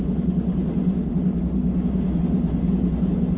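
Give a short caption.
Diesel-electric locomotive running at speed, heard from inside the cab: a steady, unbroken engine drone with a strong low hum.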